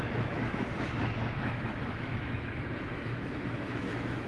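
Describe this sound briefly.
A BNSF freight train rolling past: a loud, steady rumble of steel wheels on rail.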